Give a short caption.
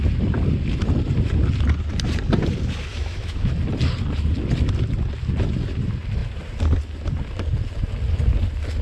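Wind buffeting the camera microphone as a mountain bike rolls along a leaf-covered dirt singletrack, with frequent clicks and rattles from the bike jolting over bumps.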